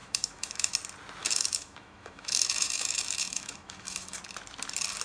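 Dry popcorn kernels poured from a plastic bag into a non-stick frying pan, rattling and clicking on the pan surface. The pouring comes in several spurts, the longest and loudest in the middle.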